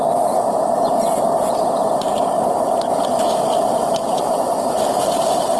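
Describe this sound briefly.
Steady hiss from a gas-fired live-steam G-scale locomotive, a Regner RhB Mallet, under steam.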